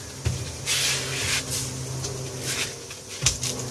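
Soft thumps of hands and knees on a freshly laid plywood subfloor, one about half a second in and one near the end, over a steady low hum.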